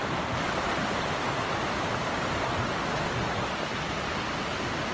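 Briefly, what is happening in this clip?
Mountain brook swollen with snowmelt, rushing steadily over rocks in white water.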